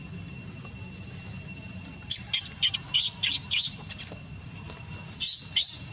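Baby macaque giving short, high-pitched squeals: a quick run of about six from about two seconds in, then a few more near the end. A steady high-pitched whine continues underneath.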